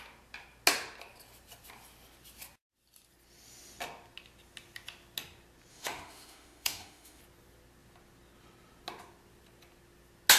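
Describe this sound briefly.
Plastic Loc-Line coolant-hose fittings being pressed together with Loc-Line assembly pliers: a series of sharp plastic clicks and snaps at irregular intervals.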